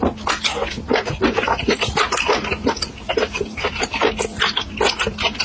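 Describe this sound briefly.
A person chewing seafood at close range, with a dense, irregular run of crunches and clicks.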